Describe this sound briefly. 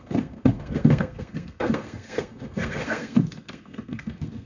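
Cardboard box and plastic packaging being handled during an unboxing: irregular taps, knocks and scrapes.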